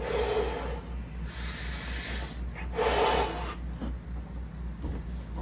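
A thick natural-latex party balloon being blown up by mouth: two long breathy blows into it, with a breath drawn in between. The blowing stops about three and a half seconds in.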